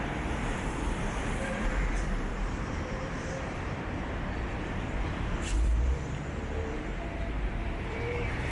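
Road traffic on a city street: a steady noise of passing cars' tyres and engines, with a brief low thump about five and a half seconds in.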